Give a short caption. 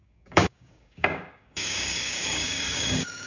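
A couple of sharp clicks.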